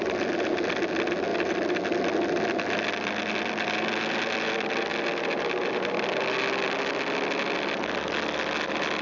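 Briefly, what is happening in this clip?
Motorbike engine running at cruising speed with steady wind rush. The engine note climbs slowly several times as it accelerates.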